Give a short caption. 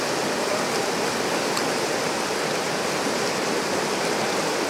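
River rapids rushing over rocks: a steady, even wash of white-water noise.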